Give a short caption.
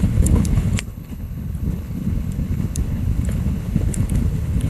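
Wood campfire burning: a low steady rush of flame with scattered sharp crackles and pops from the burning wood, a few of them louder.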